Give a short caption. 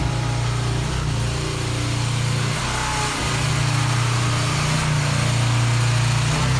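Engine running steadily, powering the cable puller that draws the new HDPE sewer pipe through the ground.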